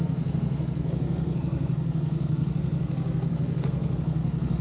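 Yamaha R6's inline-four engine running steadily at low revs, an even fast pulsing with no revving.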